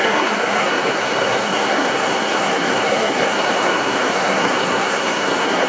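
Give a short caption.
WSM-1300 slitting machine running at speed, printed plastic film winding over its rollers.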